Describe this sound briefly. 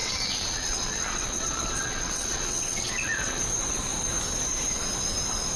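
Insects droning in one steady high-pitched note.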